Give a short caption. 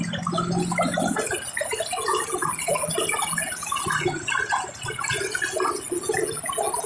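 Water splashing and dripping in many small, irregular sounds.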